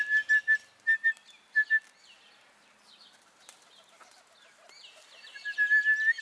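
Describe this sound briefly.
Birds calling in short spells of rapid high chattering notes.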